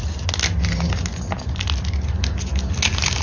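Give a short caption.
Chalk being crunched and crumbled close to the microphone: a continuous, irregular run of small dry crackles and sharp snaps.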